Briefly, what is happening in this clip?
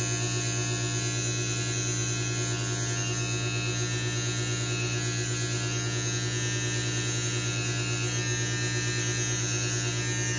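Electric beard trimmer running and being worked over the beard and neck, a steady, unbroken buzz.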